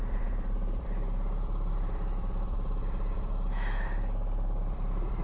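Boat's outboard motor running steadily at trolling speed, a constant low hum, with a brief rustling noise about four seconds in.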